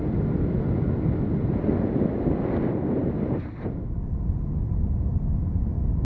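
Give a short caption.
Motorcycle engine revving.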